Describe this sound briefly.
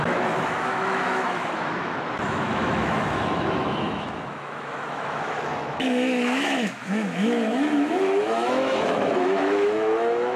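Several high-performance sports cars accelerating hard one after another.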